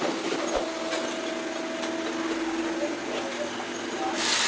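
Banknote-processing machinery running with a steady hum as stacks of cut notes move along its conveyor. About four seconds in, the sound changes abruptly to a louder, hissier machine noise.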